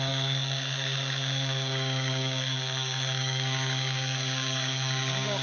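Griot's Garage three-inch polisher running steadily at speed setting five, its orange pad buffing polish over car paint: a steady electric-motor hum with a high whine above it.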